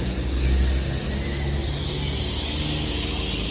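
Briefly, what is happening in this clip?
City street traffic: motor vehicle engines running close by.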